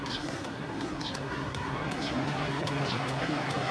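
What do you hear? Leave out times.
Small birds chirping.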